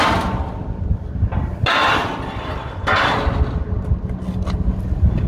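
Steel loading ramps of a car-hauler trailer being set into place, clanking three times, each a sharp metal hit that rings briefly and fades.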